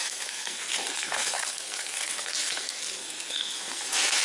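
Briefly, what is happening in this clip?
Chicken sizzling and crackling on a wire-mesh grill over charcoal embers, its fat melting out of the meat onto the coals.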